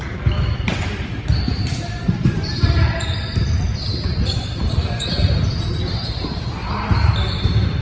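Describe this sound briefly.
Basketball game on a hardwood gym floor: the ball dribbling and bouncing, brief high sneaker squeaks, and players' voices calling out, all echoing in a large hall.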